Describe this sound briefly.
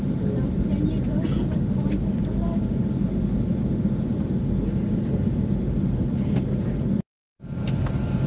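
Steady cabin drone of an airliner in flight.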